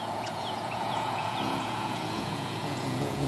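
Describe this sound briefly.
Wings of ruby-throated hummingbirds humming as they hover and jostle around a nectar feeder.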